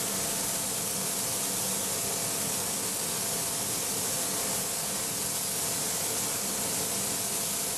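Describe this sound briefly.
Compressed-air paint spray gun hissing steadily as a car's body panels are sprayed, stopping briefly a few times, over a steady low hum.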